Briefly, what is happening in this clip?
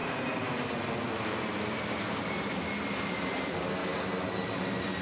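Boeing 747-48EF freighter's four jet engines at climb power after takeoff, passing overhead.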